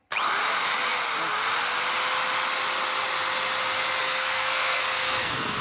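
Handheld rotary tool driving a small burr, grinding into the steel bore of a moped variator part to widen it so it fits the crankshaft. It is a steady motor tone over a loud harsh grinding hiss, starting just after the beginning, with the pitch sagging briefly under load about one and a half seconds in and again near the end.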